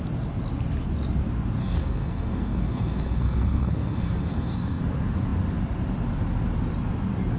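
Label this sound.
cat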